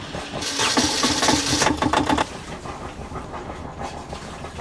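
Volvo Penta 2000 series marine diesel engine just started from cold on full throttle, running fast and loud for about two seconds, then dropping to a steady idle as the throttle is pulled back.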